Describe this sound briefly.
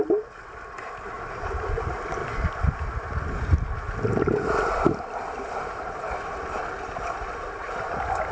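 Muffled underwater rushing and bubbling in a swimming pool as swimmers dive in and glide past.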